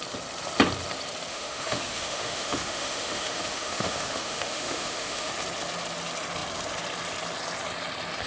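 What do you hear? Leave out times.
Spiced masala sizzling in hot oil in a metal pot as cauliflower florets are added and stirred in, with a faint steady hum beneath.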